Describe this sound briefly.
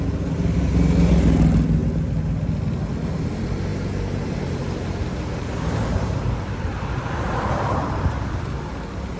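A motor vehicle engine idling steadily at a stop in road traffic, a low even hum, with other vehicles passing now and then.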